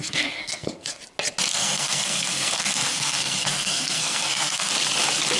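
Wooden spatula scraping and tapping against a bowl as it stirs a crumbly biscuit base, then pressing the base into a paper-lined tin. About one and a half seconds in, a steady hiss starts abruptly and stays under the light scrapes.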